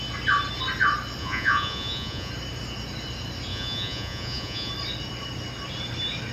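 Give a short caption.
Insects chirping in a steady, repeating pattern over a thin high tone, with three louder bursts of quick chirps.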